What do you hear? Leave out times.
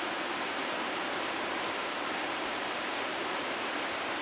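Whitewater river rapids rushing: a steady, even noise of churning water that does not change.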